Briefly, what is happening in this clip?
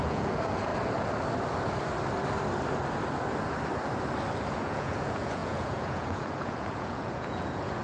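Steady wash of city traffic on a wet street, tyres hissing on rain-soaked asphalt, easing slightly over time.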